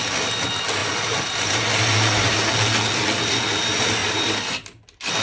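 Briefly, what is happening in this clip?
Cordless drill with a masonry bit boring into compressed earth block, breaking out a pocket for an electrical outlet box.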